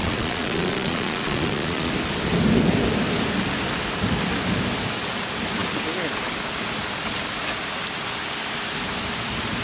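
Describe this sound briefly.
Steady heavy rain with rolling thunder from a lightning strike.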